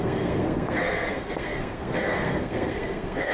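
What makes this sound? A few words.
breathing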